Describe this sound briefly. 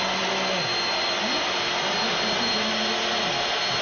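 RIDGID B-500 pipe beveling machine running steadily at full speed with a high motor whine.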